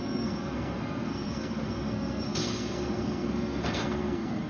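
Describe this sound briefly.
Mack LE garbage truck's diesel engine held steady at raised revs while the EZ Pack Goliath rear loader's packer runs through its compaction cycle, with several clanks and short hisses of air.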